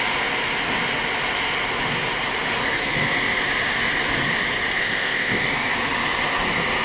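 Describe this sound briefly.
Nickel Plate Road 765, a 2-8-4 Berkshire steam locomotive, standing and blowing off its built-up excess steam with a loud, steady hiss, so the engine can cool down.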